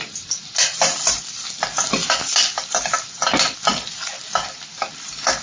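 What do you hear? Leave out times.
A metal perforated spoon scrapes and taps against a stainless steel kadai while stirring chopped garlic frying in oil, over a light sizzle.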